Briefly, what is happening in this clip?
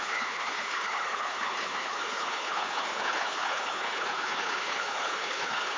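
Intermodal freight train passing close by on the near track.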